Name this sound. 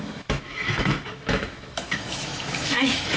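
kitchenware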